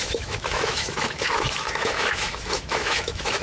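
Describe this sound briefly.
Hands mixing raw frogs and daikon with salt and seasoning in an aluminium pot.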